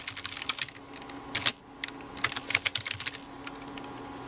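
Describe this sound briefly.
Typing a password on a computer keyboard.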